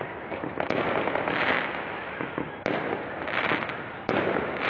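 Fireworks going off: three sharp bangs about one, three and four seconds in, with crackling between them.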